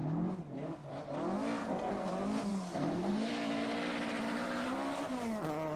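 Ford Escort Mk2 rally car engine being driven hard on a gravel stage. The note climbs and dips several times as the revs rise and the driver lifts or shifts, then holds a steady high note for a couple of seconds. Near the end the revs drop suddenly to a lower steady note.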